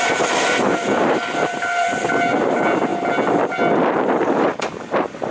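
Electric train running past on the tracks, a loud rumble with a steady high tone held for a few seconds. Near the end the rumble drops and sharp clacks of the wheels can be heard.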